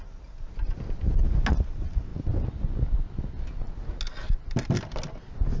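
Fishing rods and reels being handled and laid on a small boat's deck, with scattered knocks and rustling, the sharpest knock about one and a half seconds in and a cluster of them near the end. A low, uneven rumble of wind on the microphone runs underneath.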